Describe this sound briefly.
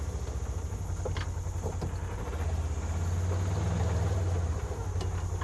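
Vehicle engine running, heard from inside the cab as a loud, steady low hum whose note shifts a few times, with a few sharp knocks or rattles.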